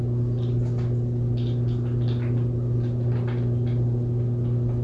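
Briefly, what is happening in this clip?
Pages of a tarot guidebook being turned: faint, scattered rustles and light taps over a steady low electrical hum.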